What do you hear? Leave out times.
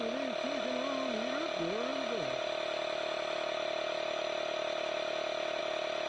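DeWalt 20V cordless tire inflator's compressor running steadily as it pumps up a flat tractor tire toward a 14 psi preset, a constant mechanical hum with a high steady tone.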